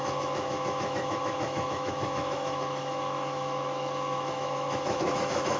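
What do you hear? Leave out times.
Vintage Karger metal lathe running with a steady motor-and-gear hum and whine.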